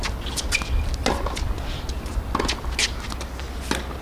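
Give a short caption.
Tennis rally on a hard court.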